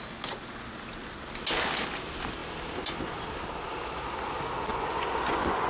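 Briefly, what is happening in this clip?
Light handling noise of window flashing being pressed on and worked around a window opening: scattered small taps and clicks.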